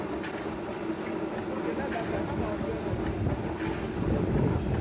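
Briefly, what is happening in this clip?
Wire-mesh welding machine running in a workshop.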